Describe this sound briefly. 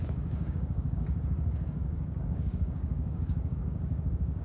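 Steady low outdoor rumble.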